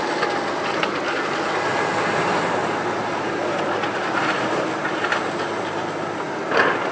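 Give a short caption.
Factory demolition in progress: a steady clatter and scraping of metal and rubble being worked by heavy machinery.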